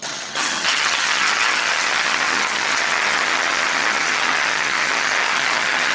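Audience applauding: the clapping starts within the first second and keeps up steadily.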